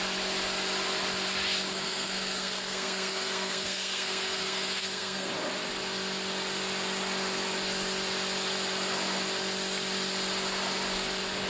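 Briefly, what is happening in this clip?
Pressure washer running steadily: its pump motor hums a constant tone under the hiss of the high-pressure water jet spraying a mud-caked car.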